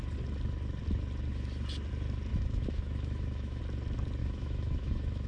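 Wind buffeting the microphone in a steady low rumble, with a few faint ticks and a faint steady hum.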